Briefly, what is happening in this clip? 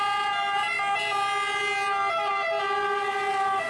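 Ambulance pneumatic siren sounding loud, steady horn tones over traffic.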